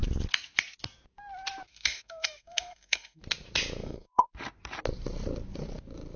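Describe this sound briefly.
Scottish fold cat meowing while its claws are trimmed.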